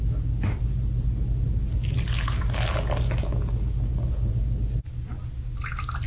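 Blended celery juice poured from a blender jar into a fine-mesh strainer, splashing and trickling through into the bowl, then a silicone spatula pressing and squishing the wet pulp against the mesh near the end. A low steady hum runs underneath.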